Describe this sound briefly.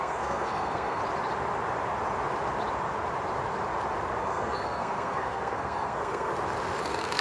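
Steady outdoor background noise in a snowy park, with a few faint short bird chirps.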